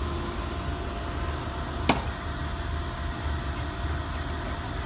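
Steady low background rumble with one sharp knock about two seconds in.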